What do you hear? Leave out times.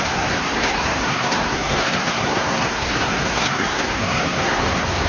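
Heavy rain falling steadily on a street, with water running off a roof edge.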